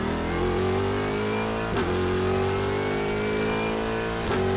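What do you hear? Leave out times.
Cadillac CTS-V.R race car engine heard from inside the cabin, accelerating hard out of a slow corner under full throttle.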